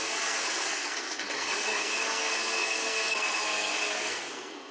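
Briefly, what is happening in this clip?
Personal bullet-style blender running with its cup pressed onto the motor base, blending a creamy drink with a few ice cubes in it.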